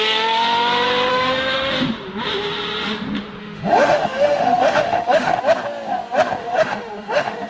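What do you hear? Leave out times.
Porsche Carrera GT's 5.7-litre V10 accelerating hard.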